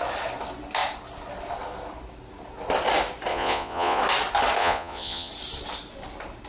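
Toy cars and a toy bus clacking and knocking against a hard tiled floor and each other as they are handled. There is one sharp knock about half a second in, then a quick run of knocks a few seconds later and a brief rustling hiss near the end.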